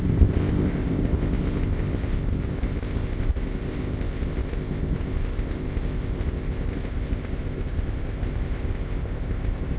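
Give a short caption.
Honda NC700X motorcycle riding at a steady cruise: the parallel-twin engine's even drone mixed with rushing wind, unchanging throughout.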